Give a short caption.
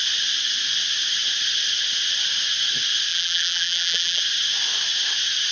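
Steady high-pitched drone of a forest insect chorus, unbroken throughout.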